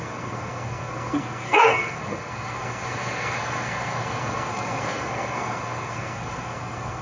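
A husky-type dog gives one short, loud bark about one and a half seconds in, with a softer yip just before it, over a steady low hum.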